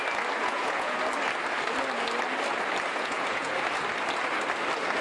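Concert audience applauding, a loud, steady clapping from a large crowd, with a few voices calling out within it.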